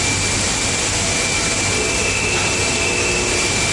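Plastic injection molding machine running: a steady mechanical noise with a low hum and a thin, steady high whine.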